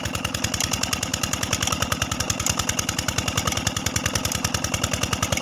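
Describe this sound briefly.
Old stationary diesel engine running a tubewell pump at a steady speed, its exhaust beating in a rapid, even rhythm.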